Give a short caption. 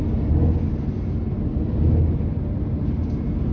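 Scania L94UB city bus running and driving, heard from inside the passenger cabin: a steady low engine and drivetrain drone mixed with road noise, with a few light knocks and rattles.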